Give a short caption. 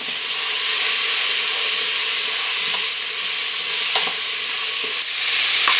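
Sliced carrots, celery and onion sautéing in olive oil in a large pot, sizzling steadily as they are stirred with a spoon.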